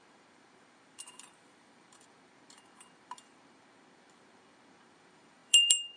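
Light clicks of metal against a glass jar as the silver piece is moved in the neutralizing baking-soda water. Near the end comes one loud, sharp clink with a short glassy ring.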